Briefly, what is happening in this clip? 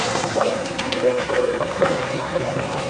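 Paddles dipping and water trickling and splashing around an inflatable boat moving through floodwater.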